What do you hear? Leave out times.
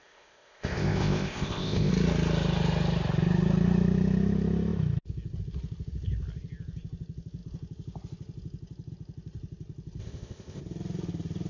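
Suzuki DR200's air-cooled single-cylinder four-stroke engine running, heard across several cut-together riding clips. After a brief near-quiet moment it comes in loud and revving.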